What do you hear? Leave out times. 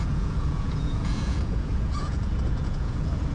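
Dense, slow-moving city traffic: a steady low rumble of car and motorcycle engines.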